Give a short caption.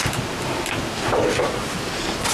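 Sticker sheets and paper being handled: scattered soft rustles, crinkles and light clicks.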